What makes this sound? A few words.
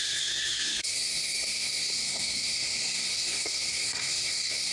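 insects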